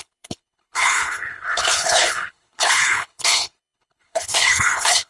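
A hand scraping thick, wet batter out of a stainless-steel mixer-grinder jar into a steel bowl, in several short bursts with brief silent gaps between them.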